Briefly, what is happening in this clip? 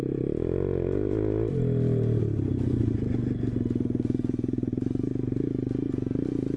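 The single-cylinder four-stroke engine of an MRF 140 RC-Z pit bike, running under way over rough grass.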